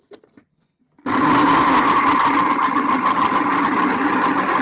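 Electric mixer-grinder switched on about a second in and running steadily and loudly, blending mango pulp, chilled milk, ice cubes and sugar into a shake. Before it starts, a few light clicks as the lid is fitted on the jar.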